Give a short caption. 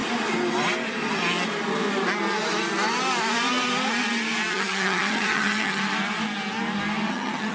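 Several classic 50cc two-stroke motocross bikes racing, their small engines revving up and down and overlapping one another without a break.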